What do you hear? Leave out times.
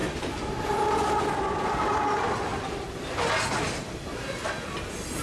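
Cars of a Canadian Pacific coal train rolling steadily past close by.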